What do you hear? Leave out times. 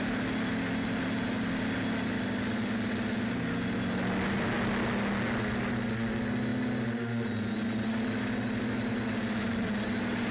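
A TBS Discovery quadcopter's electric motors and propellers buzzing loudly, picked up by the camera mounted on the frame. The buzz wavers slightly up and down in pitch as the flight goes on.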